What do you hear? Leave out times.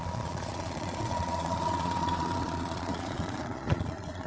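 Pierce Dash ladder truck's diesel engine idling steadily.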